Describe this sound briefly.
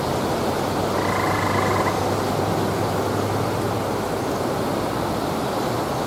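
Gray tree frogs calling in the background.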